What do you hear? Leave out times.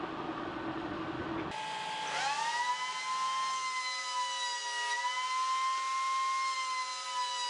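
Table-mounted wood router spinning up with a rising whine to a steady high whine.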